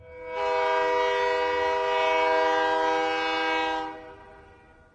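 Steam locomotive whistle: one long steady blast of several notes at once, swelling in, held for about four seconds, then fading out.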